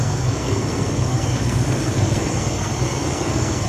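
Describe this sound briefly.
Steady low mechanical hum over a constant hiss, like traffic or a running motor, without a break or change.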